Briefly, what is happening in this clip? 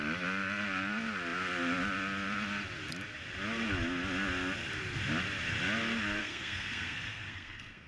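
Motocross dirt bike engine being ridden hard, its pitch rising and falling again and again as the throttle opens and closes through the gears, with a few brief lulls off the throttle. Heard close up from a helmet-mounted camera.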